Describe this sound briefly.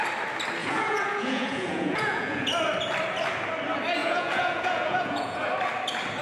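Live basketball game sound in a large gym: a basketball bouncing on the hardwood court under a steady hubbub of indistinct voices that echoes in the hall.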